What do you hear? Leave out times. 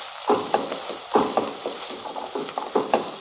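Coarsely ground green peas frying in oil in a non-stick kadhai, sizzling steadily while a silicone spatula stirs and scrapes through them in short strokes.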